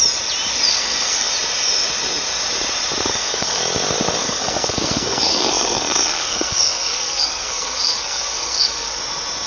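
A person blowing into a packraft's inflation valve by mouth, the air going in as a steady hiss that is strongest near the middle. Birds chirp over it many times.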